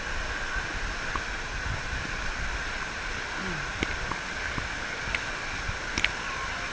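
Steady rushing of pool water and the water spilling over the pool wall, picked up through a GoPro's waterproof housing, with a few faint clicks and a faint distant voice about three and a half seconds in.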